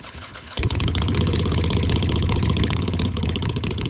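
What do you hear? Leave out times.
Harley-Davidson Sportster Iron 883 air-cooled V-twin with Vance & Hines Short Shots exhaust being started.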